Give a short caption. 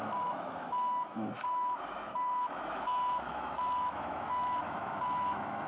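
Caterpillar motor grader's diesel engine running steadily.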